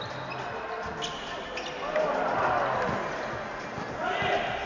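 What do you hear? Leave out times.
Indoor basketball game: the ball bouncing on the court in irregular knocks, with players' voices calling out, echoing in a large hall.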